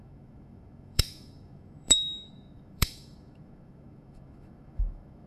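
Brushed-gold S.T. Dupont Ligne 2 lighter lid clicking three times, about a second apart. The middle, loudest click rings with a short clear high ping, the lighter's signature "cling" as the lid opens. A soft low thump follows near the end as the lighter is set down.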